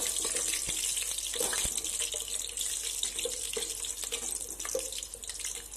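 Bay leaves, cinnamon and green chillies sizzling in hot oil in an aluminium pot, a steady high hiss. A wooden spatula stirring them scrapes and taps against the pot now and then.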